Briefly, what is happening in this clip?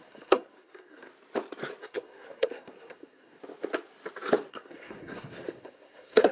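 Hands prying open the glued flaps of a cardboard toy box: a run of small clicks, scrapes and cardboard crackles.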